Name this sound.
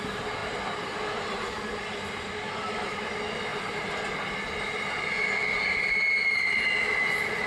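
freight train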